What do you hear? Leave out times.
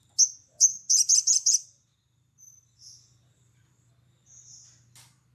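Olive-backed sunbird calling in loud, sharp, high chirps.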